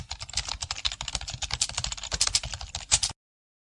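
Fast computer-keyboard typing, a quick run of keystroke clicks that cuts off abruptly a little over three seconds in.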